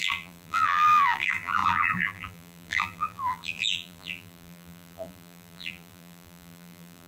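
Budgerigars chirping and chattering: a sharp chirp, then a warbling run of quick calls over about four seconds, and one last short chirp a little later.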